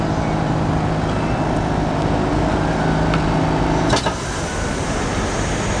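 A Lisbon yellow Carris electric tram passing close by, running on its rails with a steady low hum over a rumbling roll. About four seconds in, the hum stops with a short clunk and the rolling rumble carries on.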